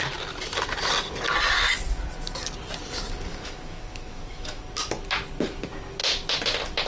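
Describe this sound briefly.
Cardboard packaging of a reed diffuser rustling and scraping as it is opened and handled.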